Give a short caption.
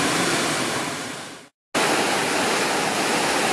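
Shallow stream water rushing and splashing over rocks and stepping stones, a steady loud rush. It comes in several separate takes, each fading out into a brief silence before the next starts abruptly.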